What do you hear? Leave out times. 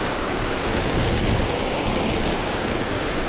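Casting reel on a catfish rod being cranked to bring in a hooked catfish, its gears clicking and whirring steadily, over a steady background hiss.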